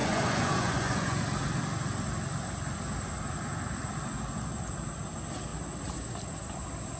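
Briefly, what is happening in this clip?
Outdoor background of a steady, high insect drone.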